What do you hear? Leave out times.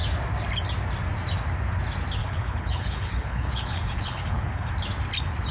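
Small birds chirping.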